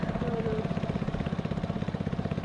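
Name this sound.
boat engine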